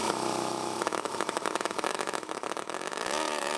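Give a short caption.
NR-200 miniature two-cylinder four-stroke gasoline engine running at high revs with a buzzing note like a pissed-off weed whacker. Two short bursts come first.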